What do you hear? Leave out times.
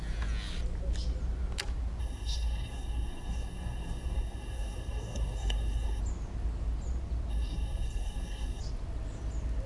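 Baitcasting reel being cranked to retrieve an underspin lure, with a few sharp clicks, over a steady low rumble.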